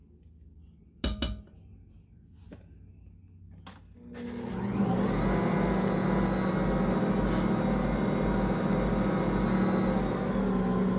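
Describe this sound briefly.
A few clicks.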